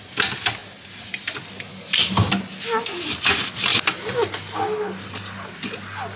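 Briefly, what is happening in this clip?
Fridge cleaning: a sponge rubbing and wiping a plastic drawer and glass shelves, with short squirts from a trigger spray bottle and knocks of handled parts.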